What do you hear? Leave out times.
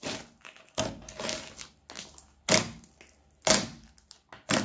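Crunchy slime full of small beads being squeezed, folded and stretched by hand.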